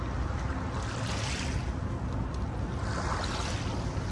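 Wind buffeting the microphone with a steady low rumble, over the rush of small waves washing on a pebble beach, swelling about one and a half seconds in and again near three seconds in.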